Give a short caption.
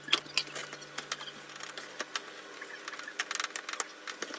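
Light clicks and taps of a plastic rice paddle scooping cooked rice into a plastic bento box set on a stainless steel tray.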